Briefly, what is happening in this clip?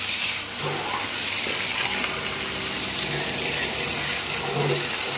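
Water from a garden hose spraying onto a car's alloy wheel and tyre, a steady hiss and splatter as the mud is rinsed off.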